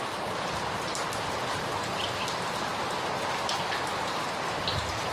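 Steady rain falling, with scattered single drops tapping now and then.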